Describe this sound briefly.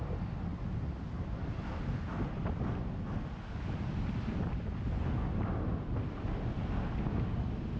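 Steady, heavy wind buffeting the microphone on the open deck of a moving river boat, with water rushing past the hull underneath.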